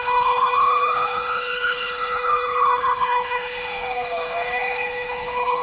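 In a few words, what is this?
siren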